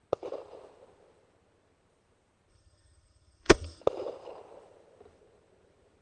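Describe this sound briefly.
Three sharp cracks.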